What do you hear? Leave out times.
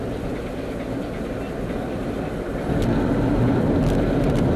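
Road noise heard inside a moving car's cabin.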